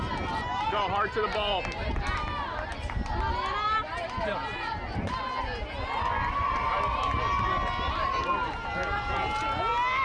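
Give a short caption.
Several voices shouting and cheering.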